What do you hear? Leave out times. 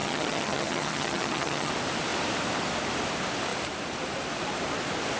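Fast, muddy creek floodwater rushing across a flooded pasture and through fences, a loud, steady rush of water.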